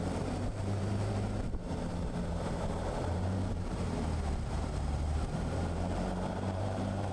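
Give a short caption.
Large diesel forklift engine running steadily.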